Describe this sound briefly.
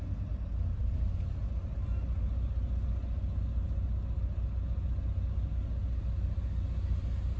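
Double-decker bus engine idling while the bus waits at a red light, a steady low rumble heard from the upper deck.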